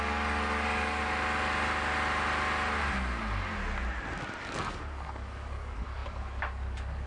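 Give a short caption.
BMW E46 inline-six engine, running with a large vacuum leak from its disconnected valve-cover-to-oil-separator tube, revs up from idle to about 2,500 rpm.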